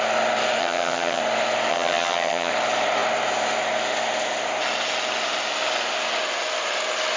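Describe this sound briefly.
International 1566 tractor's turbocharged six-cylinder diesel running steadily under load while pulling a 16-row corn planter.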